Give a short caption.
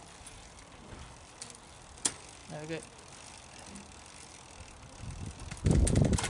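A bicycle's 10-speed drivetrain turning, with the chain running over the cassette as the Shimano rear derailleur shifts between cogs and sharp clicks at the shifts.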